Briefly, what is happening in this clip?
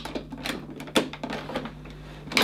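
Irregular clicking of the switches on a Hoover Concept One upright vacuum as they are worked while the machine fails to run, over a faint steady hum. The owner suspects its repaired power cable.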